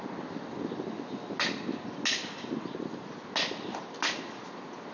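Four sharp knocks in two pairs, each pair a little over half a second apart, over a steady low city hum.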